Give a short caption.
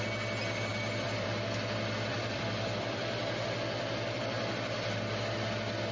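A surface grinder runs with its wheel spinning steadily while a diamond dresser dresses the wheel face in fine passes, about a thousandth per pass.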